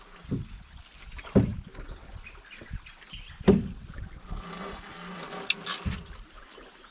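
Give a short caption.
Irregular sharp knocks and thumps on a small boat as a trotline is hauled in hand over hand, and its stone sinkers and the wet rope are dropped onto the deck.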